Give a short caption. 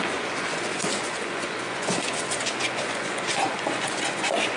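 Kittens' paws and claws scrabbling and knocking on a cardboard box and the crate floor: irregular scratches and light thumps, with a few louder knocks.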